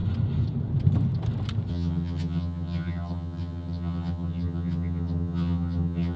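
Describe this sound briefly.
Car driving: a steady low rumble of engine and tyre noise on the road, with scattered light clicks.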